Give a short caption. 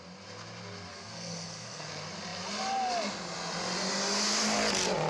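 Competition car engine at full throttle, revving up through the gears with a drop in pitch at each shift and growing louder as it nears.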